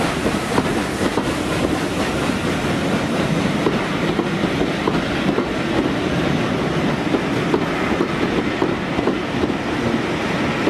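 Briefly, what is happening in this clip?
Ex-GWR 2-8-0 steam locomotive No. 2857 moving off under the bridge with regular exhaust chuffs and steam hiss.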